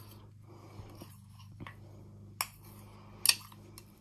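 Table knife stirring and scraping frosting in a small glass jar: faint soft scraping with a few sharp clicks of the metal blade against the glass, the two loudest in the second half. A low steady hum runs underneath.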